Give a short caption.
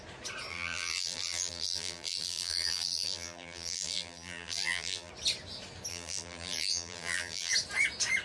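Pet parrots, a parrotlet and an Amazon parrot, chirping and squawking in many short high calls.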